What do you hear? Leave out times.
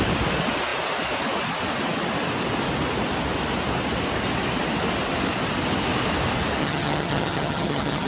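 Whitewater of a mountain stream rushing over granite slabs and small cascades: a steady, loud rush of water.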